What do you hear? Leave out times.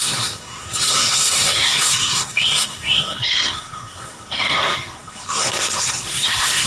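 A goat bleating now and then, over irregular knocks of an iron digging bar being driven into the soil to dig up cassava roots.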